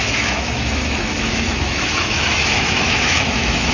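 Cars driving through a wet intersection, their tyres hissing on the rain-soaked road, the hiss swelling about halfway through as a car passes close.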